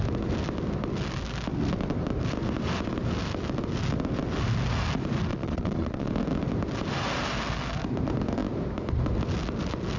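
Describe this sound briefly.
Fireworks display: a dense, continuous barrage of bangs and crackling, going on without a break.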